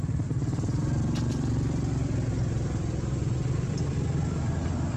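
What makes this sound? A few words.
engine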